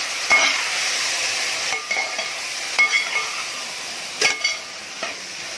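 A spoon stirring chopped raw mango through chilli masala and oil in a metal pan: a steady sizzle, with the spoon scraping and clinking against the pan every second or so.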